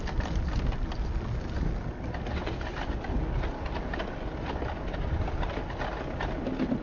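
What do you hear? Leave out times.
Ride noise of a bicycle on a winter street: steady low wind buffeting on the microphone, with tyre noise and frequent small crackles and rattles.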